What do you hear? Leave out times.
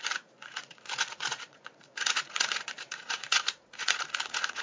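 MoYu Lingpo 2x2 speed cube being turned fast, its plastic layers clicking and clacking in rapid runs. Four runs of turning come with short pauses between them.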